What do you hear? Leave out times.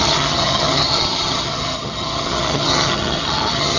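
Dirt bike engine running under way on a dirt trail, its revs rising and falling again and again with throttle and gear changes.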